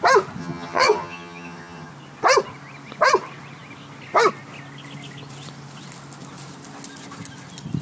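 A dog barking during rough play: five short barks, two quick pairs and then a single one about four and a half seconds in.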